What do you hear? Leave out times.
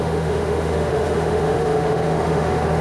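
A vehicle engine idling: a steady low hum that grows slowly louder.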